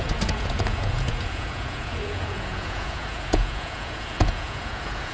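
Computer keyboard typing: a few light key clicks in the first second or so, then two louder sharp clacks about three and a half and four and a half seconds in. A steady hiss and low hum run underneath.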